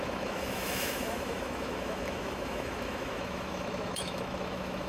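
Fire engine's engine running steadily at idle, with a single sharp click about four seconds in.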